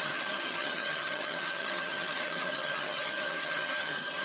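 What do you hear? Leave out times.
Kaman K-MAX helicopter's turboshaft engine running on the ground with its intermeshing rotors turning.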